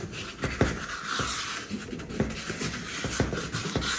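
Compressed charcoal stick scratching and rubbing across drawing paper in fast, loose sketching strokes, rising and falling with each stroke, with a few sharper ticks.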